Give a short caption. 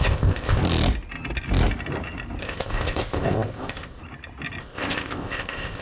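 Small stepper motors of a home-built plotter made from CD-ROM drive mechanisms moving the pen across the page.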